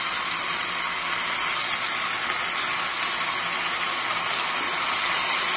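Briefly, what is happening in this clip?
Marinated beef pieces deep-frying in hot oil in a kadai.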